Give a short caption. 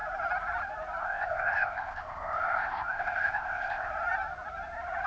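Mountain brown frogs (Rana ornativentris) calling: many short, quick notes overlapping into a dense, continuous chorus.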